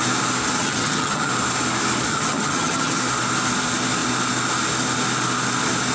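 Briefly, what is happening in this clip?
Mazak Integrex 200-4S CNC mill-turn machine running.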